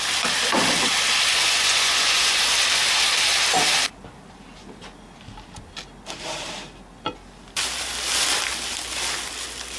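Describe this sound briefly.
Pork-belly rolls sizzling in a frying pan in a soy and mirin glaze.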